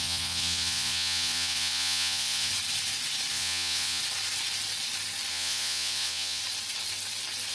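Fresh curry leaves hitting hot mustard oil with mustard seeds and dried red chilli: a loud sizzle with crackling that starts suddenly and eases slightly over the following seconds.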